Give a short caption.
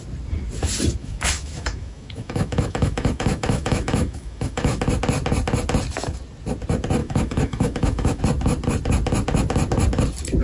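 Coloured pencil scratching across hot-pressed watercolour paper in quick, short shading strokes.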